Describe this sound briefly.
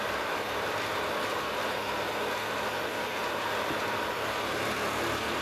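Farm tractor's diesel engine running steadily under way, heard from the driver's seat.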